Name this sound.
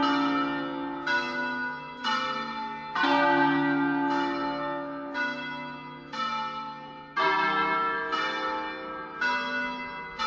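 church bell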